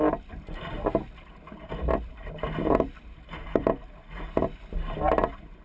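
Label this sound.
boat hull water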